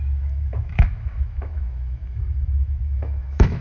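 Two aerial firework shells bursting: a sharp bang about a second in and a louder one near the end, which trails off in a short echo.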